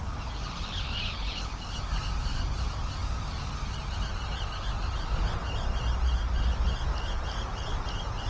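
Wind buffeting the microphone with a heavy low rumble. Over it comes a high, rhythmic squeaking or chirping, about three pulses a second.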